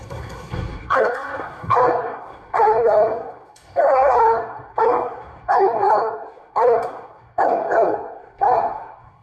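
Large brindle mastiff barking repeatedly at a decoy in protection training, about ten loud barks at a steady pace of a little over one a second.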